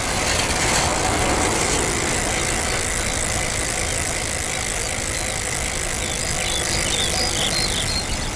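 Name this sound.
vehicle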